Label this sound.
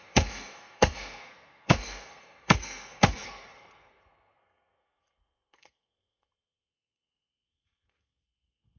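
gunshot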